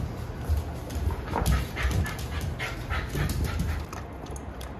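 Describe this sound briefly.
Shiba Inu puppy whimpering, excited for its food, with a run of sharp clicks and low thumps as it hops about on its hind legs on a wooden floor.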